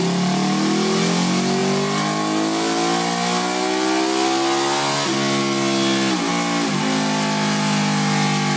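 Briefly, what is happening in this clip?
Ducati Streetfighter 848's L-twin engine running on a rolling-road dyno through a Termignoni exhaust.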